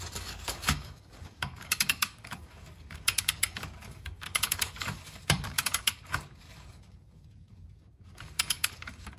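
Ratcheting torque wrench tightening a motorcycle's oil drain plug on a new crush washer. About six short bursts of fast ratchet clicks as the handle is worked back and forth, with one single louder click near the middle.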